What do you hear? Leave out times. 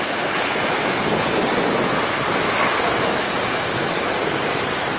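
Twin-engine Airbus A330 jet airliner landing: a high engine whine as it comes in on final approach.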